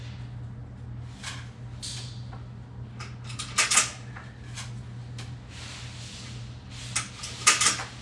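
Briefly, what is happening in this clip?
Plastic parts of vertical blinds clicking and rattling as they are handled and clipped in at the headrail, in scattered short bursts.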